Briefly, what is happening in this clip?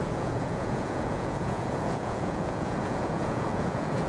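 Freight cars of a manifest train, open coal hoppers and a tank car, rolling past up a grade: a steady noise of steel wheels running on the rails.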